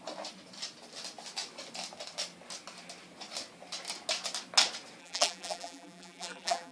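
Two dogs sniffing and snuffling at close range, with scuffling on a wooden floor: a rapid, irregular run of short snorts and rustles, the loudest a little past halfway.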